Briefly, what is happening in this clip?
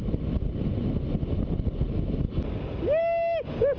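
Wind rushing over the camera microphone in paraglider flight, a steady low rumble.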